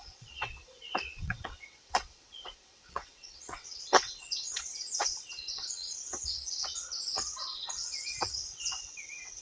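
Running footsteps on a dirt forest trail, about two a second, with songbirds chirping high and busily from a few seconds in until near the end.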